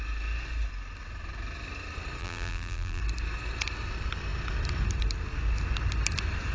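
Honda NX 400 Falcon's single-cylinder engine running as the motorcycle pulls away on a wet road, under a heavy low rumble, with scattered sharp ticks in the middle. The engine has just caught again after stalling in floodwater. The sound cuts off abruptly to silence just before the end.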